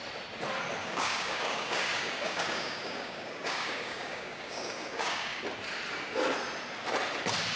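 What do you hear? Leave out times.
Hockey play on a plastic sport-court floor: a steady scraping hiss of players moving across the tiles, broken by several sharp clacks and thuds of sticks and puck.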